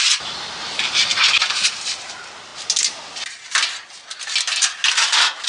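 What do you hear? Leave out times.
Lightweight folding fire pit being assembled: its thin metal rods and base plate clink and clatter irregularly as they are fitted together, with the fire sheet handled over it.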